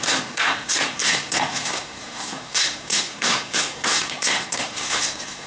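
Tarot deck being shuffled by hand: a run of short, crisp card slaps, about three a second, with a brief pause about two seconds in.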